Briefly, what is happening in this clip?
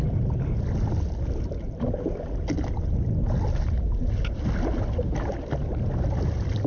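Bamboo-shafted oars being pulled in a wooden rowing boat, with irregular knocks and splashes over steady wind noise on the microphone.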